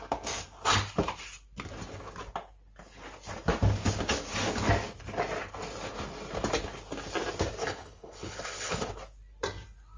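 Cardboard retail box being handled and turned over on a wooden tabletop: irregular scraping and rustling with a few sharp knocks.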